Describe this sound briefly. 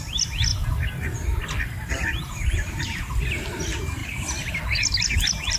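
Small birds chirping repeatedly, short high calls scattered through, over a low outdoor rumble.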